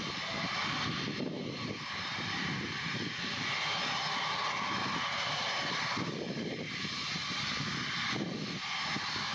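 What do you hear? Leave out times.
Airbus A320-family twin-jet's turbofan engines running at low thrust as it taxis.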